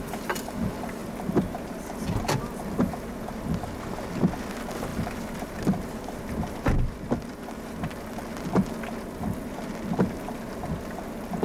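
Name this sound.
wind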